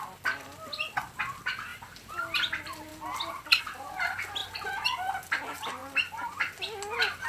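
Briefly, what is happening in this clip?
A flock of chickens clucking and calling in many short overlapping notes while feeding, with scattered sharp clicks.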